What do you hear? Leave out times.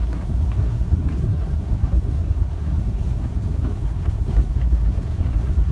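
Steady low rumble of a vehicle driving slowly, heard from inside the cabin, with a few light knocks now and then.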